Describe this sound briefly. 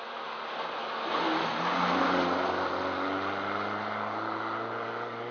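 Rally car going past at speed on a gravel stage.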